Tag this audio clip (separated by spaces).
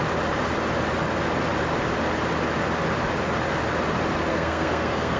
air-conditioning ambiance ambience ambient atmosphere background buzz drone fan hum machine noise vent